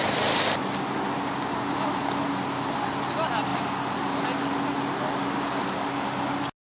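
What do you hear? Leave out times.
Outdoor street sound: steady road traffic noise with indistinct voices.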